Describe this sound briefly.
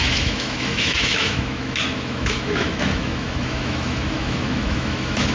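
Steady low hum of room tone.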